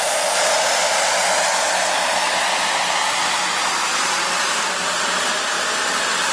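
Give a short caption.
Homemade turbocharger-based turbojet engine running continuously, a loud jet roar with a high turbine whine.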